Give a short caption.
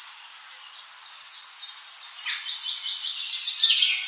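Birds singing.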